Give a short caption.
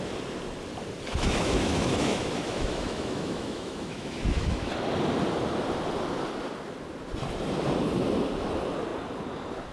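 Small waves breaking and washing up a sandy beach.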